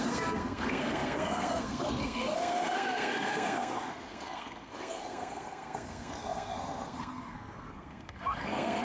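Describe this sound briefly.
Traxxas X-Maxx electric RC monster truck driving on grass: its motor and drivetrain whine up in several bursts of acceleration.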